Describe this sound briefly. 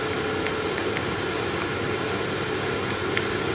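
Steady fan-like hiss with a few faint, sharp clicks of metal alligator clips and wires being handled on a car battery's terminals.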